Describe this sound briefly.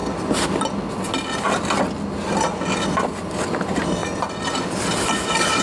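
Metal fire poker clanking, knocking and scraping against burning logs and the steel firebox of an outdoor wood boiler as the fire is stirred, with a steady rush of air underneath.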